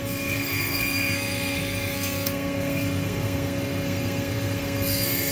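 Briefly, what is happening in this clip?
Table saw running with a steady motor hum while its blade crosscuts dark wooden strips pushed through on a wooden sled. There are three stretches of cutting noise.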